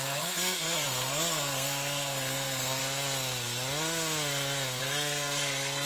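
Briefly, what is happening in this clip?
Husqvarna 372XP two-stroke chainsaw bucking an oak log: engine held at full throttle under load, its pitch wavering as the chain bites into the wood.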